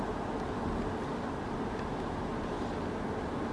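Steady low rumble of road noise inside the cabin of a moving car.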